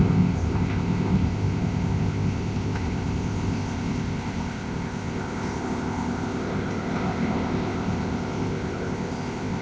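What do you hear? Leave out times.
Tata Hitachi Zaxis 220 excavator's diesel engine running steadily while it shifts stone.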